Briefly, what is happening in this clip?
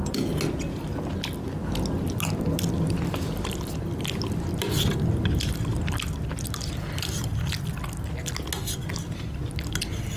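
Close-miked chewing and mouth sounds of people eating soft food, with frequent short clicks and scrapes of a steel spoon against stainless-steel plates and bowls.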